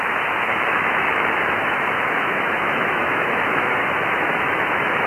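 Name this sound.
radio hiss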